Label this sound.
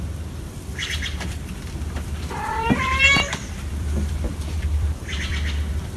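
animal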